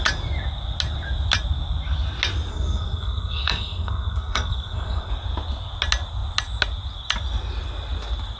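Footsteps crunching over the debris-covered floor of a derelict railcar, heard as scattered sharp cracks and clicks at irregular intervals, about a dozen in all. A faint steady high-pitched tone and a low rumble sit underneath.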